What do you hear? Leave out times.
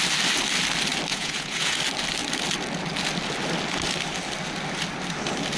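Breath blown in long puffs into a smoking bundle of dry grass tinder to coax it into flame, with the dry grass rustling and crackling as it is handled.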